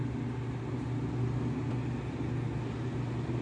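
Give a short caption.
Carrier gas furnace running, a steady low hum from the draft inducer motor and the lit burners. The inducer is drawing a draft through the burner compartment that pulls on the cover held over it.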